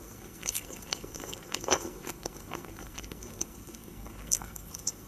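A person chewing food: irregular soft mouth clicks, with a few louder ones about half a second in, one and a half seconds in and near the end.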